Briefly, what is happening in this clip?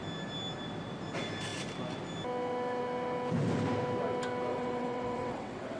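Car assembly plant noise: a steady mechanical din with a thin high tone, later a lower humming drone, from the line machinery.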